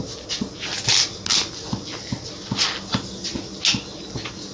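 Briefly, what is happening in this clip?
Mustard seeds popping and spluttering in hot oil in a steel kadai.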